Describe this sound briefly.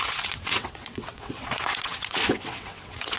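Hands squeezing and kneading crunchy slime packed with small foam beads, the beads crackling and popping in irregular bursts.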